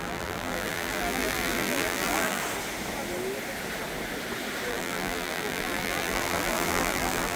Soundscapes > Nature
📍 Gdańsk 🌊 BALTIC SEA 🔊 Sea Waves Soundscape 🌍 Poland
A unique recording of Baltic Sea captured in Gdansk, Poland. 🗓️ Date: 15.06.2024 🎙️ Details: Soundscape of the Baltic Sea taken during a warmer, sunny day in June.
baltic, field-recording, sea, soundscape, waves